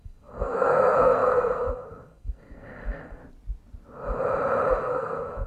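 A woman taking slow, deep breaths: two long, louder breaths of about two seconds each, with a quieter, shorter breath between them.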